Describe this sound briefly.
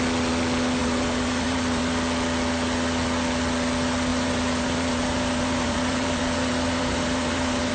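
V-6 aircraft engine for a Long-EZ, on a test stand turning a propeller, running at full power with a steady, even pitch.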